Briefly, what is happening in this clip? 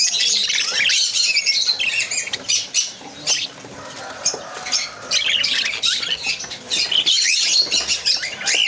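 A flock of caged budgerigars chattering and warbling in dense stretches of high chirps, with quieter lulls between, and wings fluttering now and then.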